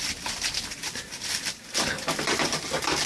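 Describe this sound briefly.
Thin clear plastic bags crinkling as small action-figure accessories are unwrapped by hand.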